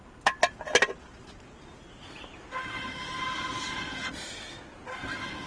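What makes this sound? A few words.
blowpipe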